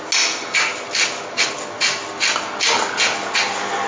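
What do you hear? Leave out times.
Clinks and knocks of ingredients and utensils against a stainless steel jug, several sharp ones scattered through.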